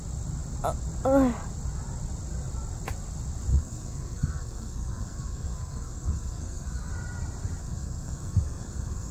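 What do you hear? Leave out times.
Steady high-pitched insect drone, crickets or the like, over a low rumble.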